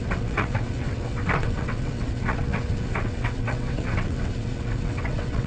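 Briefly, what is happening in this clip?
Commercial stacked tumble dryers running: a steady motor and fan hum with a low rumble, and frequent irregular light clicks and taps from the load tumbling in the drum.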